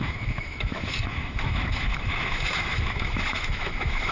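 People shifting about in an aluminium jon boat: scuffing and handling noise with a few light knocks on the hull.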